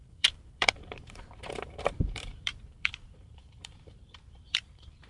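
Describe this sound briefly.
Small metal guitar hardware being handled: a scatter of sharp, irregular clicks and taps as the toggle switch's ring nut and washer are unscrewed by hand and lifted off an electric guitar body.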